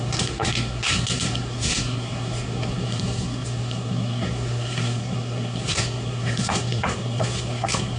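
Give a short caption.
Hands handling diced raw chicken breast, mixing it and laying the pieces out on a paper-lined oven pan.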